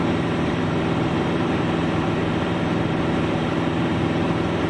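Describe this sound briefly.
Single-engine piston aeroplane's engine and propeller running steadily in level flight, a constant drone heard from inside the cockpit.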